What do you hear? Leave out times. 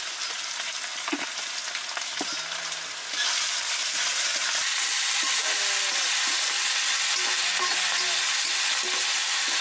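Vegetable noodles sizzling and being stir-fried in a pan, with a utensil clicking and scraping against the pan now and then.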